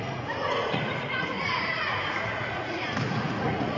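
Echoing din of an indoor youth futsal match in a sports hall: many children's voices shouting and calling over one another, with thuds of the ball being kicked and bouncing on the wooden floor.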